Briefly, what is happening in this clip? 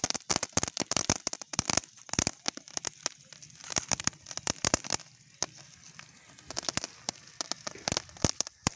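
Handheld gun-shaped firework fountain spraying sparks, with a hiss and dense crackling.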